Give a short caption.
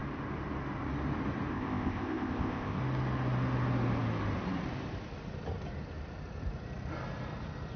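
White Range Rover Evoque SUV driving up.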